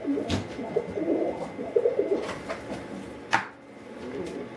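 Domestic pigeon cooing, repeated low wavering coos, with a few sharp clicks.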